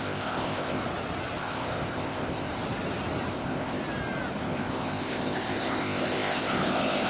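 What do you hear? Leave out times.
Ocean surf breaking and washing up a sandy beach.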